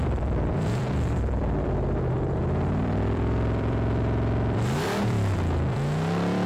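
Cadillac Seville STS's Northstar V8 running with the entire exhaust removed, catalytic converter and both mufflers gone, so nothing muffles it. It is very loud, held at a steady fast idle for a few seconds, then blipped up and back down sharply twice in the last few seconds.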